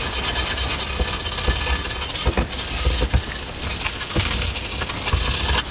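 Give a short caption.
Rusty metal license plate being scrubbed in a plastic tub of oxalic acid solution.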